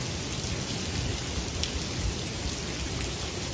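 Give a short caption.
Steady rain falling, with fine drop patter throughout.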